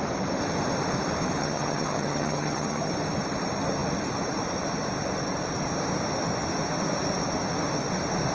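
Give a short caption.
Shallow, rocky river rushing past steadily, with a thin, steady high-pitched whine over it.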